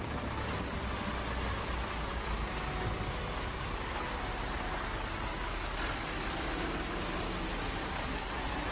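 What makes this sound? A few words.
rain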